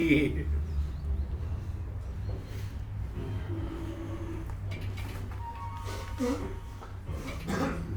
Berlin, Plänterwald, S-Bahncafe - conversation
conversation of two men about this and that
Berlin, Deutschland